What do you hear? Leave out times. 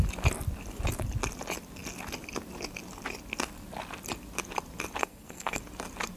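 Close-miked chewing of a sushi roll topped with chuka seaweed salad.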